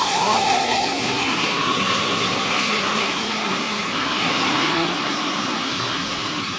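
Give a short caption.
Fire engines on an emergency run with wail sirens, each tone slowly rising and falling, and tyres hissing on a wet road.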